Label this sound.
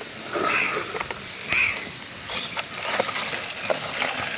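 pouring water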